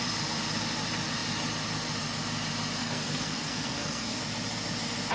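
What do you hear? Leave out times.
Heavy farm machinery running steadily: a self-propelled forage harvester chopping standing corn into a silage truck driving alongside it, with the trucks' engines.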